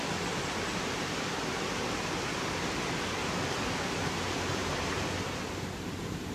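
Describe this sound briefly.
Steady rush of a small creek's running water over little waterfalls.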